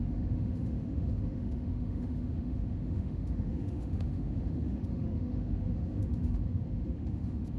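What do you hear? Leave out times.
Steady cabin rumble inside an Airbus A320neo (A320-251N, CFM LEAP-1A engines) on approach: engine and airflow noise heard from a window seat by the wing, with a faint steady hum running through it.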